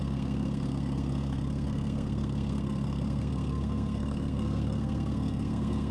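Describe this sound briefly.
1954 Chevrolet pickup's inline-six engine idling steadily, with the hood open.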